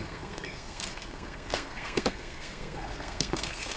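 Outdoor yard ambience with a few scattered light clicks and knocks, the sharpest about two seconds in and near the end, over faint background voices.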